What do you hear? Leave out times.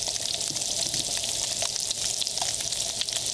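Yellowtail snapper fillets sizzling in hot olive oil in a frying pan: a steady, dense hiss peppered with fine crackles and pops of spattering oil.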